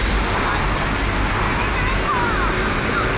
Gongming St., Tamsui Dist. - walking in the Street
Rain inundated the streets, Walking in the night market, Binaural recordings, Sony PCM D50 + Soundman OKM II